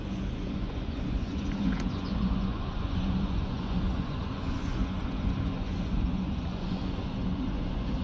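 Steady low drone of a running motor, with a wavering hum and a faint click about two seconds in.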